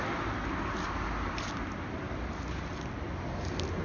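Kubota Midy TMA21 mini tiller's 2.2 hp engine running steadily, its note rising slightly near the end.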